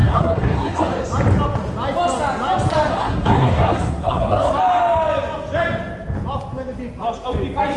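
Voices shouting almost without pause, one drawn-out call falling in pitch about five seconds in, over dull thuds of kicks and punches landing in a kickboxing bout.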